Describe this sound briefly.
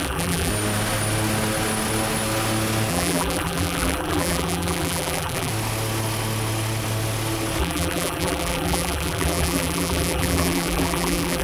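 A de Havilland Otter's engine and propeller at takeoff power, heard from inside the cockpit: a loud, steady drone.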